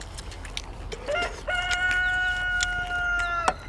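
A rooster crowing once. The crow starts with a short rising note about a second in, then holds one long call for about two seconds, dropping slightly in pitch before it cuts off abruptly near the end.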